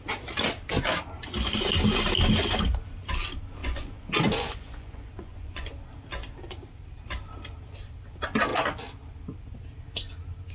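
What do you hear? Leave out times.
Scattered light clicks and fabric rustling as cloth is handled and positioned under the presser foot of a Juki industrial sewing machine.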